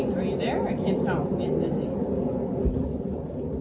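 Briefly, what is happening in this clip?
Steady rumble of a paint spinner turning a large wet-painted canvas at speed.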